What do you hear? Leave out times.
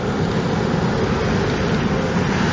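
Jet engines of a Boeing 787-8 Dreamliner on final approach make a steady rumble that grows slowly louder as the aircraft nears.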